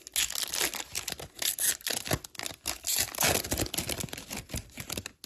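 Baseball card pack wrapper crinkling and tearing as it is pulled open by hand: an irregular run of crackles that stops near the end.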